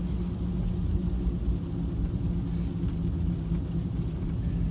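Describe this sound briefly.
Road vehicle driving, heard from inside the cabin: a steady low rumble of engine and road noise, with engine tones drifting slowly in pitch.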